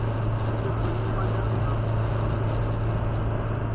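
Steady drone of a car driving at highway speed, heard inside the cabin: a constant low engine hum under even tyre and road noise.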